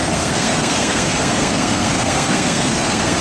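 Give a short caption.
Steady rushing of the Genesee River's waterfalls.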